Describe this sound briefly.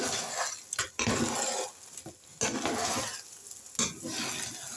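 A spatula scrapes and knocks against a frying pan as scrambling egg and onions are stirred and broken into pieces, over a faint sizzle of frying. The strokes come in uneven bursts.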